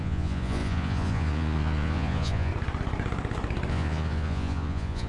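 A small engine running with an even, pulsing beat. It grows louder over the first few seconds and then eases off.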